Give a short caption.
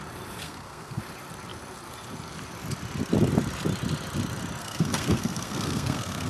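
Bicycle riding along a paved road, heard from the moving bike: steady road and wind rumble on the microphone.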